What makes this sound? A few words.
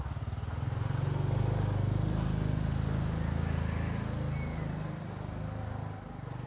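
vehicle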